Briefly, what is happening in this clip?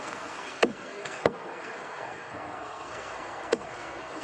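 Heavy cleaver chopping through a threadfin fish onto a thick chopping block: about six sharp chops at uneven intervals over a steady background hiss.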